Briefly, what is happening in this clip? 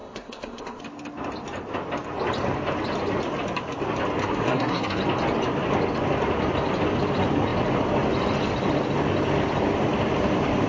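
Il-14's left Shvetsov ASh-82T radial engine starting after the starter is engaged: the starter's whine falls away.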